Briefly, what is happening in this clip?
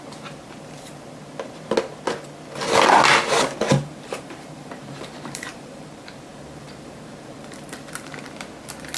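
A small paperboard cigarette-candy box being handled and opened by hand.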